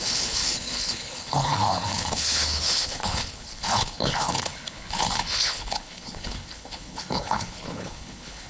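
Pug gnawing a raw carrot: a string of short crunching bites and clicks. About one and a half seconds in, the dog makes a low grunting noise that lasts a second or so.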